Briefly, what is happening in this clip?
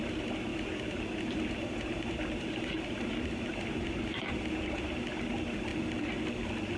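Steady low hum and hiss of a small room.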